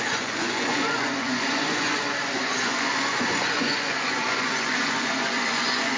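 Several 1/8-scale radio-controlled off-road buggies racing around a dirt track, their motors making a steady mixed whir.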